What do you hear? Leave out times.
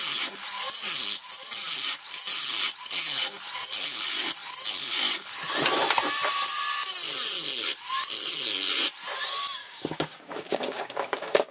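Dremel rotary tool with a cut-off disc grinding into the head of a seized slotted steel screw, its whine dipping and recovering as the disc bites.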